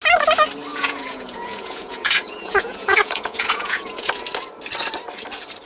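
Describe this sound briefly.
Scattered clicks, taps and scrapes of a plastic spatula against a plastic bowl as sweet potato sticks are stirred through a thick flour batter.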